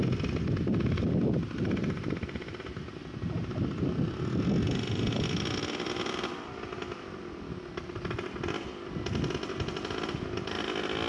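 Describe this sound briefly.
Two-stroke Suzuki X4 motorcycle engine approaching and growing louder.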